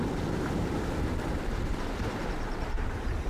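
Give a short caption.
Sea surf washing in among rocks over a pebble beach.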